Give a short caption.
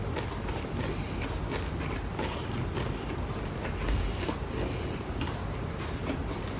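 A man chewing and biting crispy fried dried seafood with rice, eaten by hand: irregular crunches and wet mouth sounds, with scattered small clicks.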